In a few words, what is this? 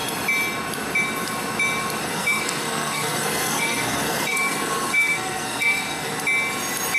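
crossing bell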